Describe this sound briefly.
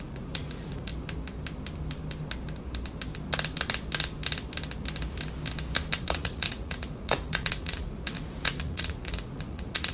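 Long fingernails tapping rapidly on a speckled countertop.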